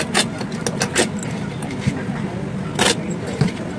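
Sharp metallic clinks of steel nails knocking against an air-cooler fan motor's casing as it is handled, a handful of irregular clicks.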